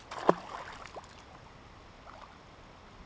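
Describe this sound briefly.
Water splashing beside a small boat as a small hooked pike is played in.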